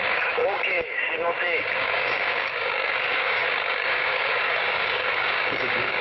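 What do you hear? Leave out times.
CB radio receiver on channel 27 giving out a steady rush of static.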